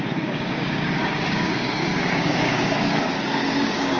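A motor vehicle engine running steadily, a low even hum over outdoor background noise.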